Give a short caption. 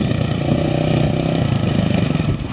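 Triton 450 SuperMoto quad's engine revving up and down again and again as it is throttled on and off through dirt turns.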